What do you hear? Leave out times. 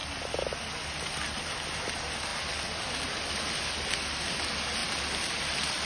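Fountain jets splashing steadily into a stone basin, a continuous rushing of falling water.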